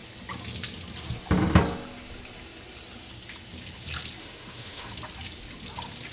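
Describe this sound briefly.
Kitchen faucet running over zucchini being rubbed clean under the stream into a stainless steel sink and metal colander, with a few knocks.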